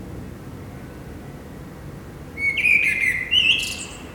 Kuipersstraat, Amsterdam, Nederland - blackbird in kuiperstraat
I lived here for 15 yearsand one morning i woke up with this beautifull blackbird from the tree behind the house
1 May 1999, 05:33